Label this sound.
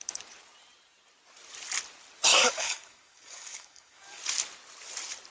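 wading footsteps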